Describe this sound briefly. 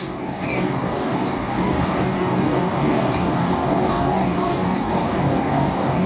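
Blacksmith's hammer striking hot steel on an anvil.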